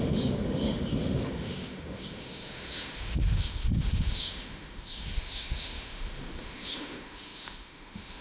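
Low rumble of distant thunder fading over the first two seconds, with small birds chirping repeatedly. Two low thumps come about three and a half and four seconds in.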